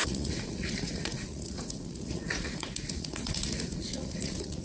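Wood fire of branches burning, the flames giving a low steady rumble with many sharp crackles and pops, a cluster of louder pops around the middle. A brief rustle of dry leaves opens it.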